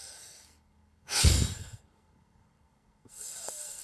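A person breathing out heavily close to the microphone, three breaths about a second apart, the middle one much louder than the others.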